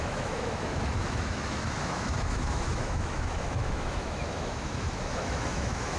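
Breaking surf and whitewater washing through the shallows in rough sea, a steady rushing noise, with wind buffeting the microphone.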